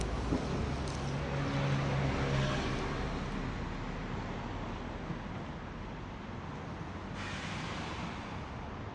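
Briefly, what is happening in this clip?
Road traffic: the steady rush of passing cars with a low engine hum.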